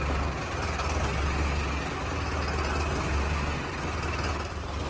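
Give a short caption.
Diesel tractor engine running at low revs; its low note rises and falls a little a few times as the tractor is moved into place.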